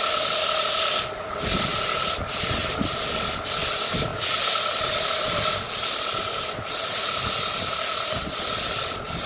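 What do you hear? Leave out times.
Sandpaper held by hand against a wood turning spinning on a lathe: a continuous rushing hiss, broken by many brief gaps, over the steady tone of the running lathe.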